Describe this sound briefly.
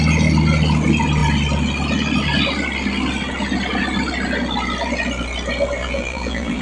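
Sonalika DI 750 III tractor's diesel engine labouring steadily under heavy load while it drags a double disc harrow through loose soil.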